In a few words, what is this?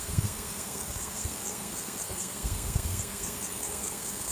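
insect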